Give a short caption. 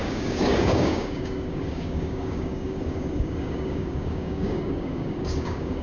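Old Astra IVA metro train standing at a station, its steady electrical hum running throughout.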